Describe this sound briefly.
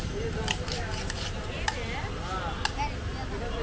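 Busy street background with a steady low traffic rumble and indistinct voices. Over it, scattered sharp metallic clicks and clinks come from a street-food vendor's steel cup against the steel serving tray.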